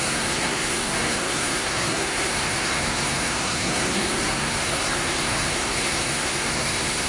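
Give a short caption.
Rail grinding machine's rotating grinding stones running against the rail head as it reprofiles the rail, a steady harsh grinding with a constant low tone underneath.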